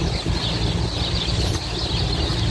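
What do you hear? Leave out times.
Strong wind rumbling on the microphone, with many small birds chirping steadily in the background.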